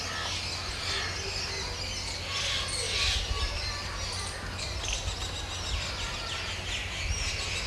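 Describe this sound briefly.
Mixed birdsong from several small birds chirping and calling.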